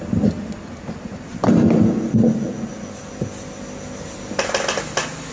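Handling knocks and rubbing from a handheld dynamic microphone's plastic body and grille being turned in the hands and then set down on the work mat, its capsule hanging out on its wires. There is a loud cluster of knocks about two seconds in and a shorter one near five seconds.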